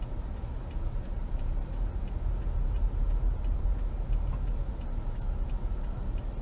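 A car's turn signal ticking steadily over the low rumble of the engine and tyres inside the cabin as the car drives slowly.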